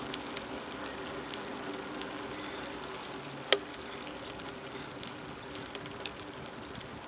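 Bicycle rolling along an asphalt path: steady rolling noise with a few faint ticks, and one sharp click about three and a half seconds in.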